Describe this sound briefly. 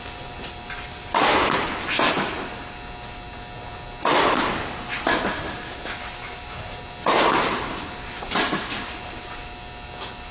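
Tennis balls struck by rackets and bouncing on an indoor hard court during a rally: sharp pops that echo around the hall.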